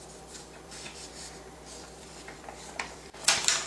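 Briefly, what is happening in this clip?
Rustling and small knocks of a paper sign being handled, over a faint steady hum.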